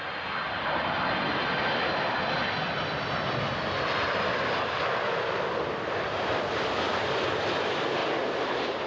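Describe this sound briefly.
A twin-engine jet airliner on final approach passing close by.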